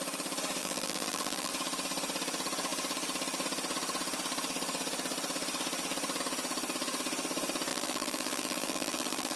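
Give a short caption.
MK5 pneumatic rock drill boring a 110 mm hole, its compressed-air hammer running steadily with a hiss of exhausting air.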